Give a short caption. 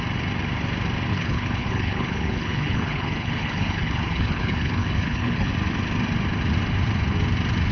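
Engines of several off-road pickup trucks racing across dirt, a steady, mixed engine noise.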